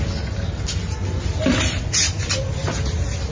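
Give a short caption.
Potting mix of cow-dung compost and soil poured from a bowl and a bucket into a cement planter, pattering and rustling as it falls.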